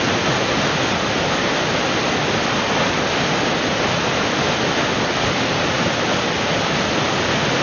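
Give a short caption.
Steady, unbroken rush of fast white water pouring through rapids.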